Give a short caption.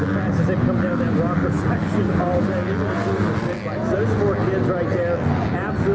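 Several dirt bikes' engines running and revving together during a motocross race, their overlapping pitches rising and falling continuously.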